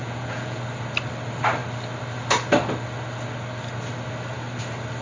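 Someone chewing a piece of fried banana, with a few short mouth smacks and clicks about a half to two and a half seconds in, over a steady low hum.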